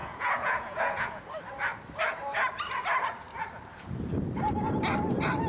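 Dogs barking and yipping in quick, repeated short barks. In the last couple of seconds a wavering whine rises over a loud low noise.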